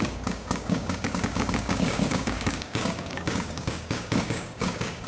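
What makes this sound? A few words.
paintball gun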